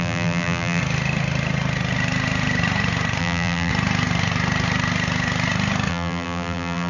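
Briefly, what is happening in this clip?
John Deere two-stage snowblower running on its Princess Auto replacement gas engine while it blows through deep snow. The engine runs steadily.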